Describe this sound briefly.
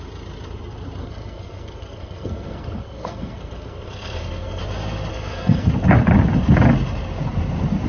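An SUV engine runs steadily while it tows a wooden shed floor platform on a cable, dragging it over dirt.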